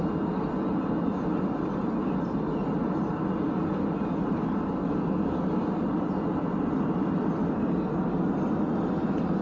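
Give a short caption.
Steady road noise heard inside a car driving along a highway: tyres on the pavement and the engine running, even and unbroken.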